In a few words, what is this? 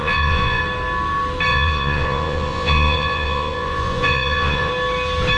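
locomotive bell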